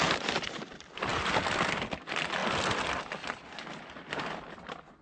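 Packaging crinkling and rustling in uneven spells as a new bumper lip spoiler is unwrapped by hand.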